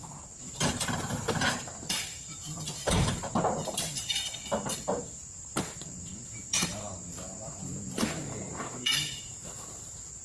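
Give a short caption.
Steady high insect drone, with irregular thuds, knocks and rustles as oil palm fruit bunches are lifted on a spike pole and thrown up onto a truck's load. The knocks come in clusters.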